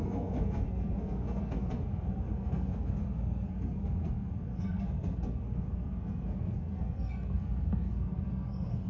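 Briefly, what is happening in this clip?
CTA Red Line rapid-transit train running between stations, heard from inside the car: a steady rumble of wheels on rail with clickety-clack from the track.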